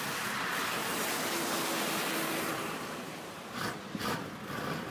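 1990 Cadillac V8 running at cold idle, its exhaust rushing from the tailpipe. A broad rushing noise swells loudest about one and a half seconds in, and two sharp knocks come about three and a half seconds in. The car has a blown head gasket.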